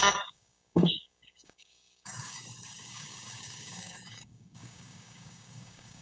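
Steady hiss and hum of an open call-in telephone line, just unmuted and waiting for the caller to speak. It follows a brief burst of garbled sound at the start and a short cut to dead silence.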